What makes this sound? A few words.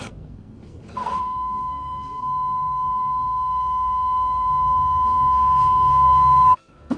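seat belt buzzer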